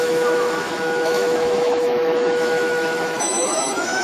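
Automatic blood pressure monitor's air pump running with a steady hum as it inflates the arm cuff, stopping about three and a half seconds in once the cuff reaches full pressure; a brief high-pitched tone follows near the end.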